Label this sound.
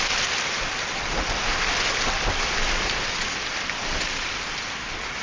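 wind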